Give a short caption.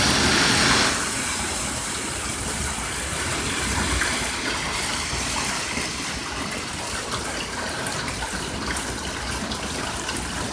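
Rainwater running steadily out of a gutter downspout and splashing onto a puddle on wet pavement.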